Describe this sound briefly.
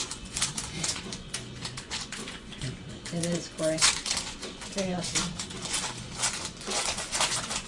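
Foil trading-card pack wrappers crinkling and tearing as packs are opened by hand, with quick irregular rustles and clicks throughout.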